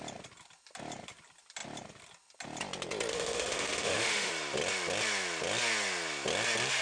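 Two-stroke chainsaw engine: three short bursts, then it catches and runs, revved in quick blips several times with the pitch falling back after each.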